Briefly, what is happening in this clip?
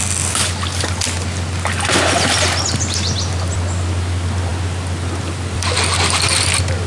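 River water trickling and splashing around a kayak, with several brief splashy swells and a few sharp knocks, over a steady low hum.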